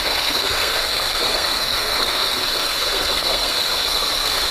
Bird calls, The sound of water streams
Puli Township, Nantou County, Taiwan